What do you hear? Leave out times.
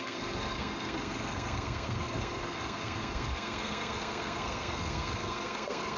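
A small engine running steadily, an even unbroken hum, with a few light knocks now and then.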